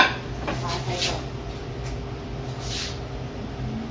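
One sharp clack of crockery a moment in, then quieter clinks and knocks as chopsticks and a plate of steamed prawns are handled on a kitchen counter, over a steady low hum.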